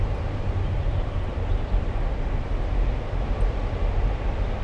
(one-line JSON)
{"title": "Columbia Gorge train and wind noise", "description": "a windy day in the gorge makes the passing trains blend in", "latitude": "45.59", "longitude": "-122.17", "altitude": "74", "timezone": "Europe/Tallinn"}